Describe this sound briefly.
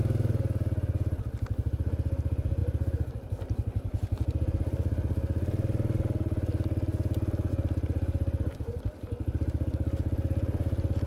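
Honda underbone motorcycle's small single-cylinder four-stroke engine running under throttle as it is ridden slowly over rutted mud.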